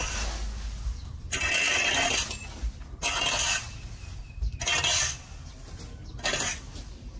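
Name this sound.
rake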